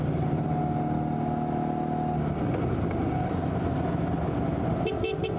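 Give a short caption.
Motorcycle engines on a group ride, the engine note rising and falling as the bikes shift gears and slow, over steady wind noise.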